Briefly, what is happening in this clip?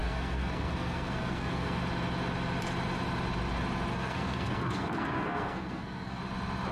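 A motor vehicle engine running steadily.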